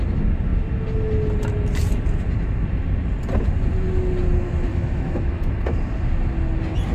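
Container truck's diesel engine and running noise heard from inside the cab while driving slowly, a steady low rumble with a faint high whine that drifts slightly lower. A few light clicks and rattles.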